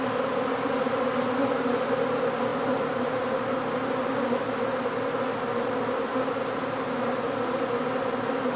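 A swarm of honeybees buzzing in a steady hum as they fly around and land at the entrance of a hive box, the swarm moving into its new hive.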